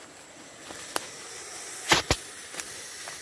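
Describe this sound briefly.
A few sharp knocks or cracks over a faint steady hiss.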